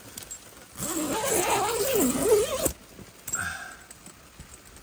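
A tent window zipper being pulled shut for about two seconds, starting about a second in; its buzz rises and falls in pitch as the pull speeds up and slows down.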